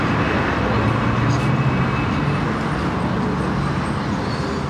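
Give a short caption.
Steady outdoor city ambience.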